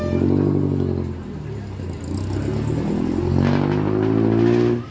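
A vehicle engine revving, its pitch steady at first and then rising as it speeds up, before cutting off abruptly near the end. A horn tone stops just as it begins.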